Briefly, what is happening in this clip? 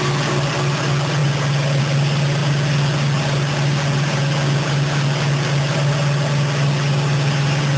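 Industrial carpet-washing machinery running: a steady, loud low hum with a constant hiss over it and no break.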